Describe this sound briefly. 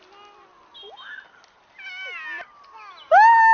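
A spectator at a paddling race shouting long, drawn-out, high-pitched cheers.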